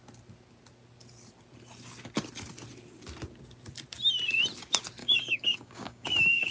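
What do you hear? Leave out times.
Soft rustling and small clicks of baseball cards being slid in and out of plastic sleeves and top loaders by gloved hands.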